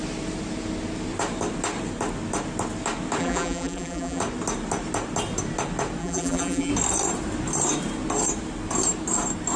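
Chipping hammer striking a freshly MIG-welded steel fillet joint to knock off slag and spatter: sharp metallic taps, about two or three a second, beginning about one and a half seconds in, turning into longer scraping strokes along the bead near the end.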